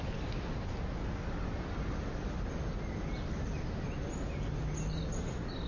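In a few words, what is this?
ambience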